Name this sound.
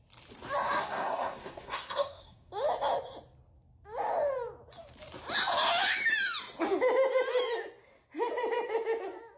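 baby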